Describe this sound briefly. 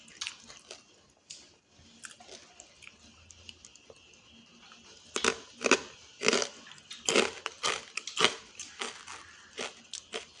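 A person chewing crisp food close to the microphone, with crunchy bites and chewing.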